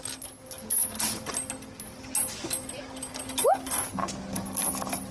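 Scattered clinks, knocks and rattles as a boy climbs down a wooden playset with chain-hung swings, with a short rising "whoop!" shout about three and a half seconds in.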